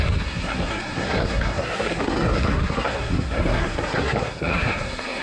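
A 2019 YT Jeffsy 27.5 mountain bike descending a trail at speed: tyres rumbling over dirt and roots, the bike rattling with many irregular knocks over the bumps, and wind buffeting the microphone.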